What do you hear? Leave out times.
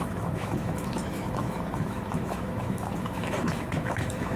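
A Welsh corgi licking a plate clean of the last of its soy pulp.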